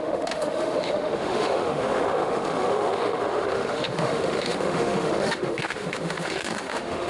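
Skateboard wheels rolling over stone paving in a steady rumble, with sharp clacks of the board against a concrete ledge about five and a half seconds in.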